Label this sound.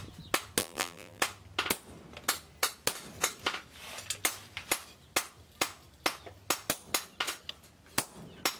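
sledgehammer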